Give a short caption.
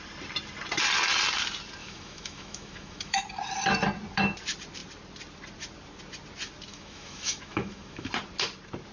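Kitchen utensil and cookware clatter: a spoon clinking and scraping on a ceramic dish, and a frying pan and its glass lid clanking with a brief ringing rattle.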